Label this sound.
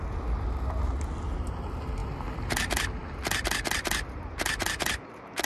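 airliner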